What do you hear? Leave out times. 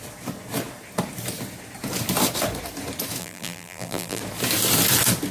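Spinning fishing reels being handled: scattered small clicks, rattles and rustles.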